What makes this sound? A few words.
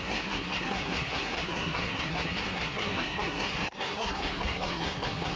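sawmill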